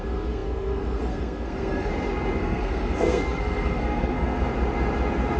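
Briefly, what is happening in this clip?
Ex-Victorian Railways X class diesel-electric locomotive X54 running as it rolls slowly along the platform.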